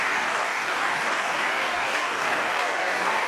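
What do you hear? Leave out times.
Audience applauding steadily.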